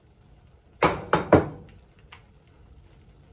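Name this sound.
kitchen tongs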